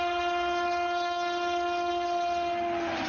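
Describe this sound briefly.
An Indian Railways electric locomotive's horn sounds one long steady blast.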